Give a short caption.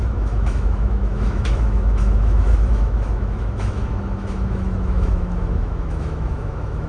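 Double-decker bus running along a city street, heard from inside.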